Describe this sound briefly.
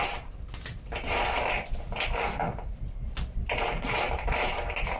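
Shelled walnut kernels crumbled by hand in a bowl, broken into coarse pieces: irregular dry crunching and crackling with scattered clicks.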